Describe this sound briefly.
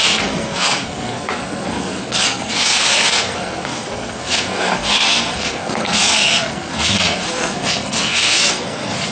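Irregular rubbing and scuffing sounds.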